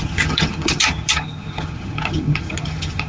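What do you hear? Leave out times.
Hand tools clicking and knocking against metal as a socket ratchet and a spanner work on a fitting of a stopped Bukh DV10 marine diesel during an oil change. The knocks come irregularly.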